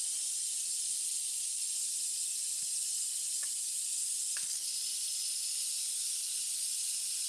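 Mojave rattlesnake rattling its tail in a continuous high buzz that never lets up: the defensive warning of a stressed snake.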